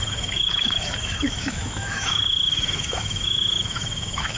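A cricket trilling in high, even bouts of about a second, three times, with faint taps and small splashes between.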